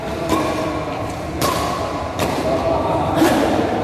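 Badminton rally: rackets striking the shuttlecock four times, about once a second.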